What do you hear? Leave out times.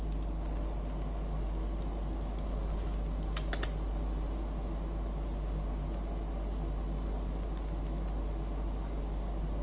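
Computer keyboard typing in a few short bursts of keystrokes.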